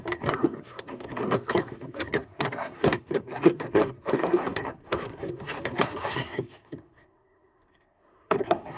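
Plastic glove-box trim pieces being handled and fitted, a dense run of scraping, rubbing and clicking for about seven seconds. After a short pause comes another brief clatter near the end.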